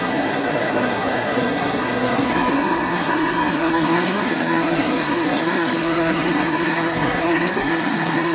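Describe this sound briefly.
Claas Jaguar self-propelled forage harvester running under load while chopping maize: a steady engine drone with several constant whining tones over a rushing noise.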